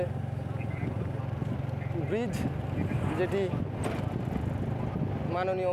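Steady low drone of a moving vehicle's engine and road noise, heard from on board. Brief bits of a voice come through about halfway in, and speech starts just before the end.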